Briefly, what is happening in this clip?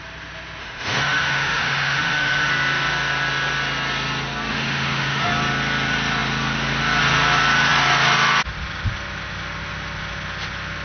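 Stand-on commercial mower's engine running as it carries bags of mulch off the trailer.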